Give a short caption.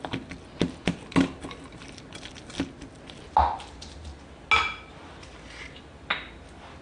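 Kitchen prep sounds.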